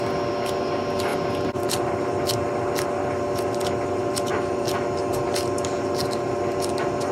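Crayola Model Magic foam clay being kneaded and squeezed in the hands, giving faint, irregular little crackles and ticks over a steady low hum.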